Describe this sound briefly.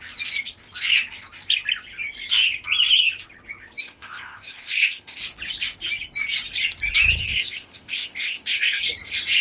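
A flock of small songbirds chirping and twittering at once, many quick overlapping calls without a break.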